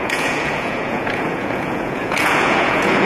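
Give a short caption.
Rink hockey play echoing in a sports hall.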